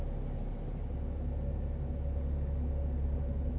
Świnoujście, Polska - Ferry Tales
Zoom F6, Superlux S502, Rode NTG4. Karsibor 4 Ferry on the go. Karsibór ferry is one of my very first and intimate noise experiences. Since next summer it will be shut down. So I decided to record it as extensibely as much as posiible and prepare VR sound experience. This is one of first day (night) recordings. Hot and calm august nigth, no people, empty ferry.
Just before the Ferry stops running (someday in 06.2023) I would like to arrange a festival of listening to it. Stay tuned.